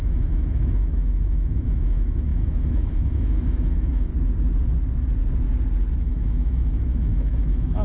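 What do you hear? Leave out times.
Steady low road rumble inside a moving car's cabin, engine and tyre noise at an even level as the car drives along.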